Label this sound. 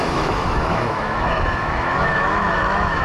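snowmobile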